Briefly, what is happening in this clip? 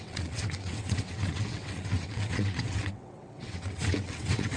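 Hand-spun 3D-printed plastic roller bearing, unlubricated, turning: a low rumble with light clicking from the rollers.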